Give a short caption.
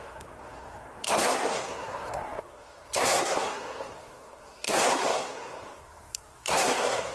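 Smith & Wesson 686 Performance Center .357 Magnum revolver firing slow, aimed shots.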